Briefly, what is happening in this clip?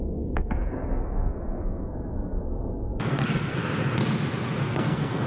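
A ball being dribbled on a sports-hall floor.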